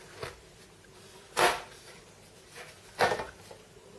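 The bottom cover of a white polycarbonate MacBook clacking as it is worked loose and lifted off: a faint click, then two sharp clacks about a second and a half apart.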